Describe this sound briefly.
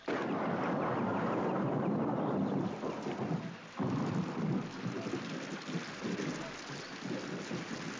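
Thunderstorm.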